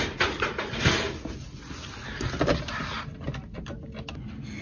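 Handling noises: a loud knock right at the start, then scattered knocks and rustling. About three and a half seconds in comes a run of quick clicks from the buttons of an office desk phone's keypad being pressed.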